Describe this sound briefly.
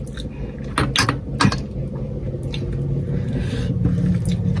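Close-up mouth sounds of someone eating rice and braised tilapia: chewing with many small wet clicks.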